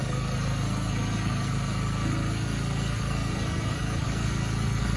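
Honda Rebel 300's single-cylinder engine running steadily, held at raised revs after being refilled with fresh oil.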